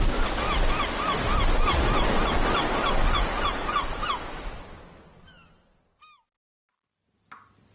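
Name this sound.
bird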